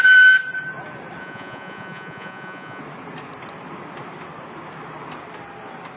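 A single short, loud whistle toot at one steady high pitch, lasting about half a second right at the start, followed by steady background noise and distant voices.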